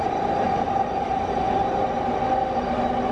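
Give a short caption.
Wagonmash series 81 metro train (81-572.2/81-573.2 cars), heard from inside the car while running at speed through the tunnel. A steady rumble of wheels and running gear carries a whine of several steady tones from the traction motors and gearing.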